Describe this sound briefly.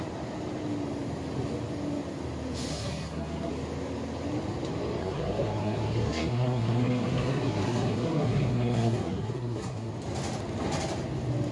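2020 New Flyer XD60 Xcelsior articulated diesel bus heard from inside the cabin while under way.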